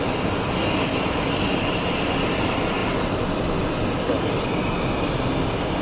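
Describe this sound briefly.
Steady cockpit noise of a Cessna Citation XLS in flight: rushing airflow over the windscreen mixed with the hum of its two Pratt & Whitney PW545 turbofan engines.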